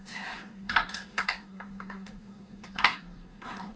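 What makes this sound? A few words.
hand tools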